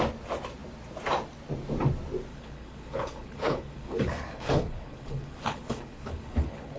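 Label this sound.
hair dryer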